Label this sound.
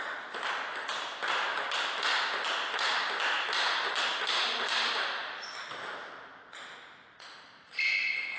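table tennis ball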